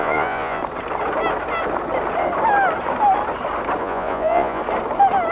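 A flock of birds calling over one another: many short calls that rise and fall in pitch, overlapping without pause.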